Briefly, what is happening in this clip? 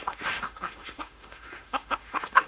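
Chickens clucking, many short calls overlapping.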